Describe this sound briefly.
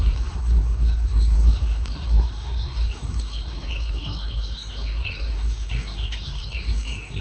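Small birds chirping and singing in short, repeated phrases, over a low, uneven rumble.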